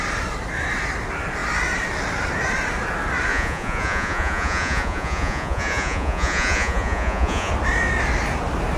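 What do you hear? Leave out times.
Rooks cawing.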